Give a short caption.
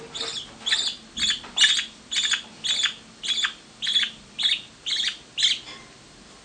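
Budgerigar chick giving a long series of short, high, evenly spaced cheeps while being syringe-fed, the rhythmic food-begging call of a nestling.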